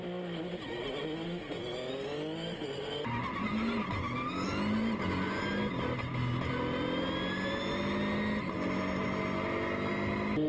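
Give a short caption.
Dacia Duster No Limit race car's engine running hard under full throttle, its pitch climbing and dropping again and again as it shifts gears up the hill climb. The sound jumps abruptly a few times where the footage is cut.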